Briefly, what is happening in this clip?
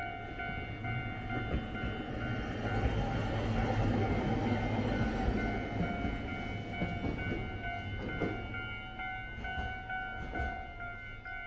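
A train passing a railway level crossing.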